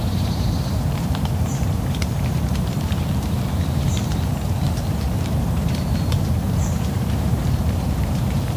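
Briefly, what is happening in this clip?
Outdoor morning ambience.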